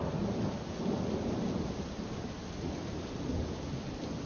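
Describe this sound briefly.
Thunderstorm: steady rain hiss under low rumbles of thunder.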